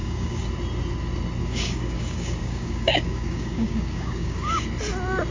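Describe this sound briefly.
Young Great Bernese puppies, about four weeks old, whimpering.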